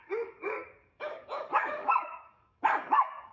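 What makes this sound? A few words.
dog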